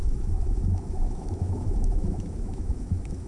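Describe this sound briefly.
Underwater sound in shallow surf over a reef, picked up by a GoPro.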